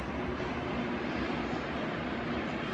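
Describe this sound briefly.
A field of supercross dirt bikes racing around an indoor stadium track, heard from the stands as a steady drone of many engines under the reverberant noise of the crowd.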